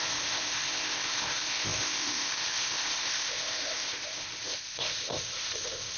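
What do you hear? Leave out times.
Barnacle meat frying in a wok, sizzling steadily while a metal spatula stirs and scrapes it.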